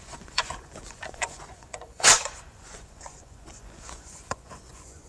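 Century Arms C308 rifle being handled: a few light clicks, then one loud, sharp crack a little over two seconds in, and a last small click near the end.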